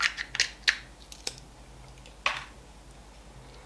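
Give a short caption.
Foil seal crinkling as it is peeled off a jar of Milka chocolate spread, with a spoon clicking and scraping on the jar. It comes as a scattering of short crackles and sharp clicks with quiet gaps between them.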